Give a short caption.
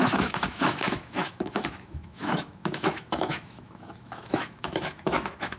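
Shiba Inu scratching at a cardboard box with its claws and gnawing its edge, in bursts of rapid scraping and tearing with quieter pauses between.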